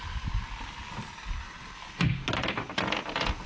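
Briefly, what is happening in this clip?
Plastic clicking and rattling as a nozzle is twisted onto a knapsack sprayer's plastic lance by hand.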